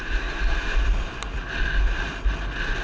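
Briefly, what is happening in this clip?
Wind buffeting the microphone of a helmet-mounted camera during a fast mountain-bike descent, with the tyres crunching over a loose gravel trail and the bike rattling and knocking over bumps.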